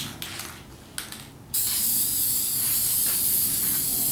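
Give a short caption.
Aerosol spray-paint can.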